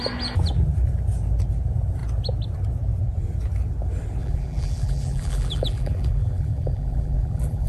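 Newly hatched Australorp chicks giving a few faint, short peeps, about two and five and a half seconds in, over a steady low hum.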